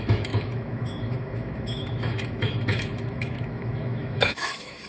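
Metal spatula and spoon scraping and clinking against a skillet as fried garlic and chili topping is spooned out, with a sharper scrape about four and a half seconds in. Under it runs a steady low hum of construction machinery that stops shortly before the end.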